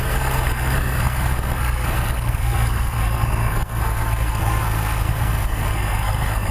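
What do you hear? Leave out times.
1984 BMW R100RS's air-cooled flat-twin engine running under way.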